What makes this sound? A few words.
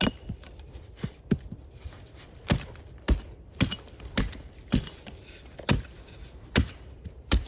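chopping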